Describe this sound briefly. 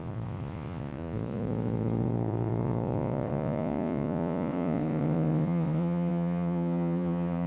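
VW Golf Mk1's 1.8 16V inline-four on twin Weber carburettors and a Supersprint exhaust, driving: the engine note falls briefly.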